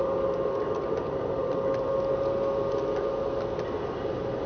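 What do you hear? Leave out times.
Garden-scale model train rolling past on a curve: a steady high whine over a rolling rumble, with irregular clicks of the wheels over the rail joints, slowly fading.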